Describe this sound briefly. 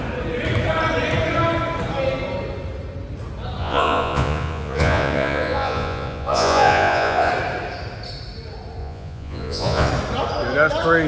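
Basketball bouncing on a hardwood gym floor during play, with players' voices calling out now and then, all echoing in a large hall.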